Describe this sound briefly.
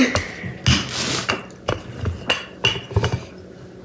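Kitchen things being handled on a counter: irregular knocks and clinks of utensils and a cutting board.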